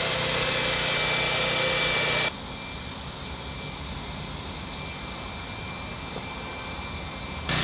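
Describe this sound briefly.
A small gasoline portable generator runs steadily while a handheld electric sewing machine whines as it stitches the edges of two artificial-turf rolls together. The sound jumps in loudness abruptly a few times.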